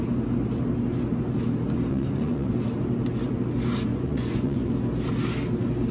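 Grout being worked into floor tile joints, with several brief scraping strokes over a steady low motor hum.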